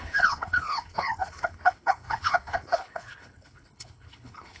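Four-week-old Labrador retriever puppies whimpering in a quick run of short, high, falling squeaks, several a second, that thin out and fade about three seconds in.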